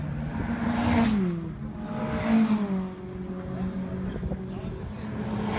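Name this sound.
car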